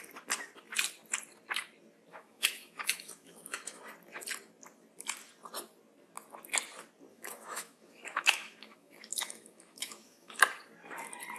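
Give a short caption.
Close-miked chewing and biting of rice and curry, with many sharp wet mouth clicks.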